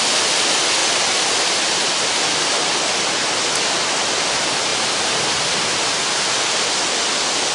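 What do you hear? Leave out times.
A steady rushing outdoor noise, with a few faint clicks and knocks from a crossbow being handled.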